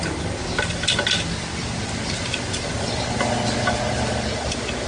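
Light, scattered metallic clicks and ticks as an aftermarket horn and its mounting hardware are handled and fitted to a scooter's metal bracket, with a small cluster about a second in, over a low steady hum.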